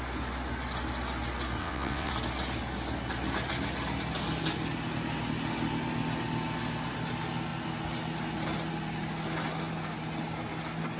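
Kubota M6040 tractor's diesel engine running steadily under load while driving a PTO-powered Bush Hog snowblower, with the rush of snow being thrown.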